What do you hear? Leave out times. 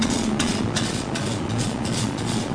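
Hard cheese being grated over a plate of pasta.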